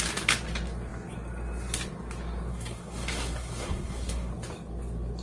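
Small eating and food-handling sounds from shrimp and crab legs, chewing and fingers on shells: a handful of short clicks and crackles over a steady low hum.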